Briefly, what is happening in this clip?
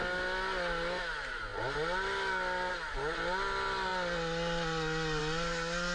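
Two-stroke gas chainsaw running hard, cutting through dry palm fronds and frond bases.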